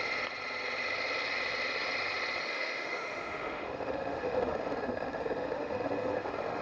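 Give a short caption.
ProtoTRAK lathe running with metal scraping on a spinning brass nozzle body, in several louder stretches over a steady whine.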